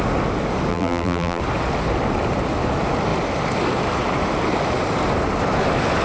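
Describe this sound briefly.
Sea surge washing and foaming over a rock ledge, with wind buffeting the microphone.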